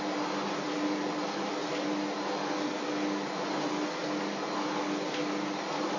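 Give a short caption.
Electric hand mixer running steadily with its beaters in a bowl, a constant motor hum, with a few sharp clicks over it.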